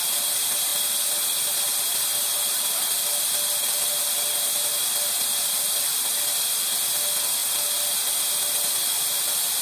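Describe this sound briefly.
Large sawmill band saw running steadily with no wood in the cut: a constant mechanical hum and hiss with a faint steady whine.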